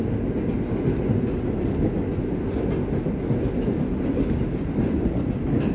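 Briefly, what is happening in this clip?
Staten Island Railway R44 subway train running along the line: a steady rumble of wheels on rail with irregular clicks as the wheels cross rail joints.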